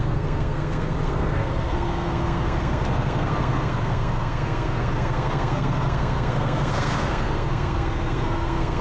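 Peterbilt semi-truck's diesel engine running steadily, heard from inside the cab, with two short hisses, one at the start and one about eight seconds later.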